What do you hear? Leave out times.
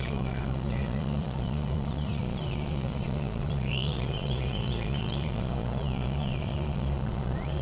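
Wild turkeys gobbling, over songbirds chirping and trilling again and again, with a steady low hum underneath.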